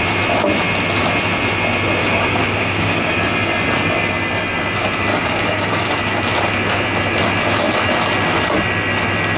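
Small battery motor of a cat toy running steadily inside its plastic bag, with scattered crackling ticks of the bag; a sharper tick stands out near the end.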